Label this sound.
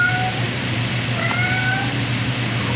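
animal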